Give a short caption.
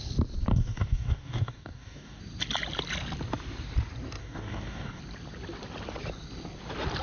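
Scattered knocks and thumps of handling gear and boat over a steady outdoor hiss.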